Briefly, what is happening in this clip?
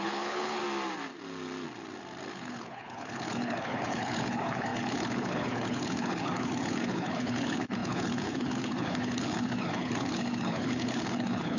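Supercharged V8 engine of a super modified 2WD pulling truck running at full throttle through a pull.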